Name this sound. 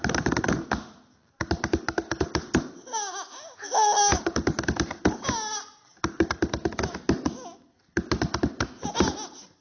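baby slapping table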